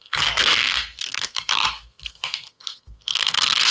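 Plastic wrapping on a comic being pulled and handled, crinkling and tearing in three loud rustling bursts.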